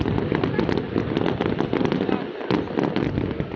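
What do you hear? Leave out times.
Aerial fireworks shells bursting in a dense, continuous run of overlapping bangs and crackle.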